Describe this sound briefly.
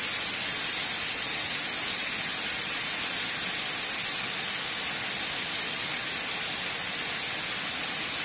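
Water pouring down the face of a concrete dam spillway into a pool.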